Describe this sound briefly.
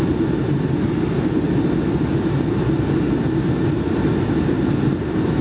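Steady cabin noise inside a Boeing 757-200 in flight, heard from a window seat behind the wing. It is a constant deep rumble from its Pratt & Whitney PW2037 turbofans and the airflow over the fuselage.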